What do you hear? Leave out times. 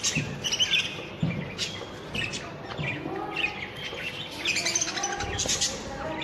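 Budgerigars chirping and squawking in busy, overlapping chatter.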